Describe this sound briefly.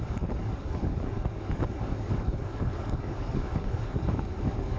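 Wind buffeting the microphone of a bicycle-mounted GoPro at riding speed: a loud, steady low rumble.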